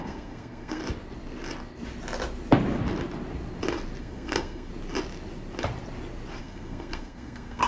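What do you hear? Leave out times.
Close-up crunching of chunks of compressed cornstarch being bitten and chewed: irregular dry crunches and snaps, with a few louder, heavier ones.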